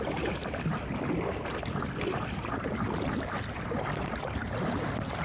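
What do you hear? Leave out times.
Water lapping and splashing around a stand-up paddleboard as it is paddled along.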